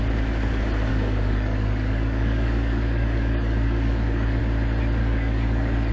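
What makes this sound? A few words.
skid steer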